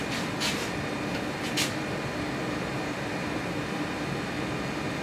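Steady hum of a running HVAC system, with a faint low tone held throughout. Three short, light ticks sound in the first two seconds.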